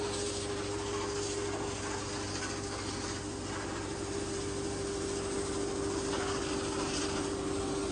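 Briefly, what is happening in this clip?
Vacuum truck's suction pump running steadily with a constant whine while its hose draws sewage out of a manhole, mixed with the hiss of a high-pressure water jet spraying into the pit.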